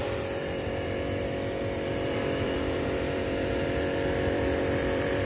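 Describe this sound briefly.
Pressure washer running steadily, its motor and pump giving a constant hum under the hiss of the water jet spraying onto a wet concrete floor.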